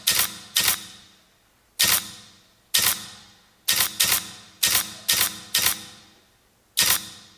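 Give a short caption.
Typewriter keys clacking in uneven runs of strokes with brief pauses between them, each strike ringing briefly.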